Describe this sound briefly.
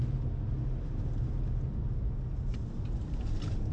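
Audi car engine and tyre-road noise heard from inside the cabin at track speed: a steady, loud low drone while the car slows from about 146 to about 102 km/h into a corner.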